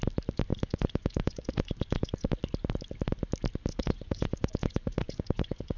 Hydrophone stereo drips part of the source material for Walking Holme, an audio and video installation for Holmfirth Arts Festival.